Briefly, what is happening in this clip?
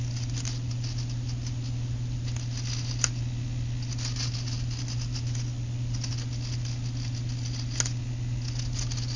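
Model-aircraft servos buzzing in several short bursts as they drive the wing flaps down and back up, with a couple of sharp clicks. A steady low hum runs underneath.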